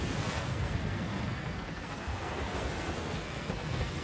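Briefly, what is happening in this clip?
Ocean waves and wind: a steady rushing wash of surf with a deep low rumble underneath.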